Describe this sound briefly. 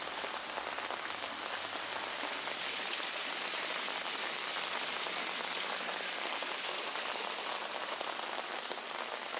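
Heavy rain falling on wet pavement and rainwater running along the gutter, a steady hiss.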